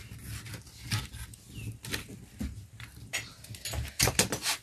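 Wood fire crackling under a pan of milk: scattered sharp crackles and clicks, with a louder cluster about four seconds in.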